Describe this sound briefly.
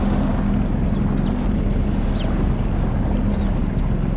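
Steady low hum of a large ship's machinery across the water, under a constant haze of wind and water noise.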